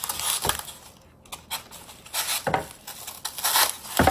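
Handling noise as orchid stems are pushed and shifted in moss inside a ceramic bowl vase: soft rustling with a few light knocks of stems against the ceramic, about three of them.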